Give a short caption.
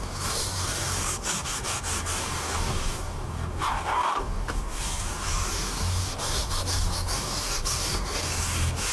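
An angle grinder with a sanding pad runs steadily.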